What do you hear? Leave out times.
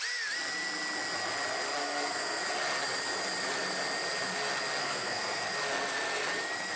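Drill spinning a coarse burr that grinds out a knot in wood: a steady high whine over the rasp of the cutting.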